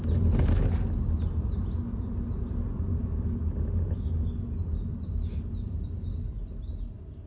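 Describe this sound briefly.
Low rumble of a car driving along the road, heard from inside.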